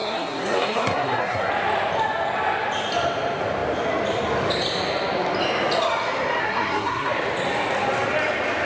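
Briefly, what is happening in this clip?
Live game sound in a large gym: the indistinct chatter of spectators with a basketball bouncing on the hardwood court.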